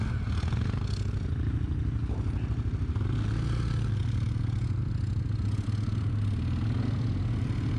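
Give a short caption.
ATV engine running under way on a rough dirt track, its pitch rising and falling with the throttle.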